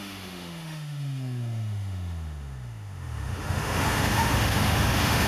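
Honda Civic's VTEC four-cylinder engine let off the throttle from high revs near redline, its note falling steadily for about three and a half seconds as the revs drop. About three and a half seconds in, a louder steady rough rumble takes over.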